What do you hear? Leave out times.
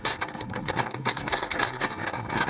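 Wind buffeting a small camera hung from a kite line, with a rapid irregular rattle and flutter from the camera rig.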